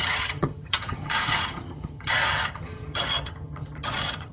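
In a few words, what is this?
ratchet wrench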